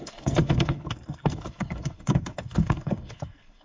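A freshly caught common carp, about a kilogram, thrashing and slapping against the boat: a fast, irregular run of wet knocks and thuds that dies away about half a second before the end, then one more knock.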